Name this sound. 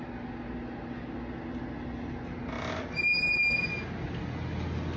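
door lock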